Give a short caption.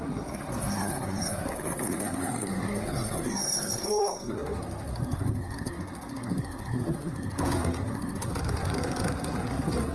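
Automated side-loader garbage truck working at the curb: diesel engine running under the hydraulic arm, with sharp clanks as the cart is dumped into the hopper.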